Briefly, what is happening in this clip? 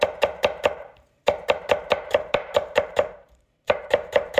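Chinese cleaver slicing and shredding a peeled raw potato on a wooden cutting board, each stroke a sharp knock on the board.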